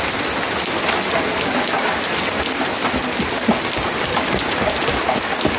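Heavy rain falling steadily, with many sharp drop taps close by on a hard surface.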